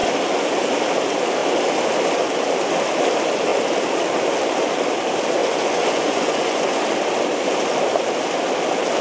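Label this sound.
hot spring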